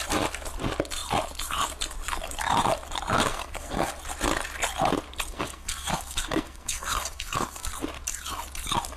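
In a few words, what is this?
frost eating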